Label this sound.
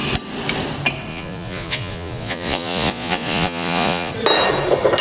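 hammer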